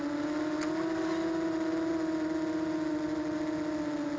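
ZMR250 racing quadcopter's brushless motors and propellers whining steadily, picked up by the keycam mounted on the quad itself, the pitch rising and falling slightly. A brief faint click about a second in.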